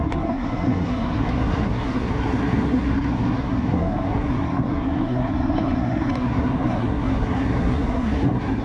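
A crab fishing boat's engine running steadily, with an unchanging low hum.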